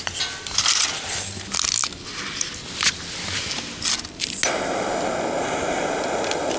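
Split wood sticks and dry leaves clicking and rustling as they are set into a small folding metal wood stove. About four and a half seconds in comes a sharp click of a jet torch lighter's igniter, then the steady hiss of its flame as it lights the kindling.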